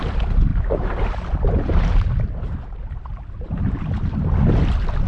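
Rushing spring runoff water, with wind buffeting the microphone in gusts that rise and fall.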